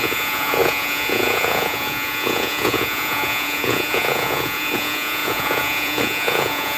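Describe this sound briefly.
Proctor Silex electric hand mixer running steadily, its beaters working a thick cream-cheese mixture in a stainless steel bowl. A few clicks come first.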